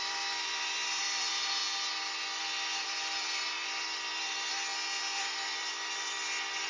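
Drill press running steadily while its wide flat-bottomed bit bores a counterbore over an existing hole in a wooden board. A steady motor whine with several held tones, over a hiss of wood being cut.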